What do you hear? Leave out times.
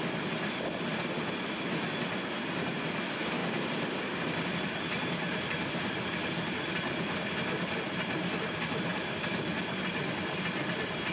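Narrow-gauge freight train passing close by.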